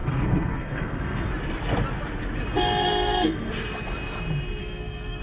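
Car horn honking: a short, loud blast about three seconds in, followed by a longer, fainter horn tone, over steady road and engine noise. A brief knock comes just before the first blast.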